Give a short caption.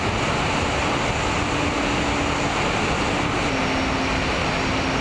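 Onboard sound of an MFD 1800 twin-motor RC plane in flight: a steady rush of air and motor noise, with a faint motor tone stepping down in pitch as it throttles back to land.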